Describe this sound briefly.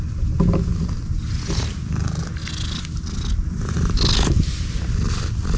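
A stray cat purring steadily while a hand strokes its back and head, with brief rustles of fur under the hand.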